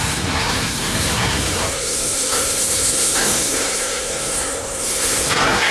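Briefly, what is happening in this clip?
Small motorcycle engines running, with a low rumble and clicks.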